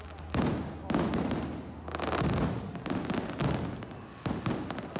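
Aerial fireworks bursting overhead in a quick run of about seven booms over five seconds, with crackling between them.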